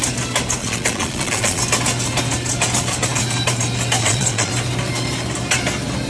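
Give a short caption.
Shopping cart pushed across a hard store floor: a steady low rumble from the rolling wheels with irregular rattling clicks from the wire basket.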